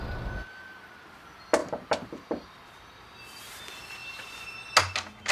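Knocking on a door: a quick run of about four knocks about one and a half seconds in, then another cluster of knocks and thuds near the end.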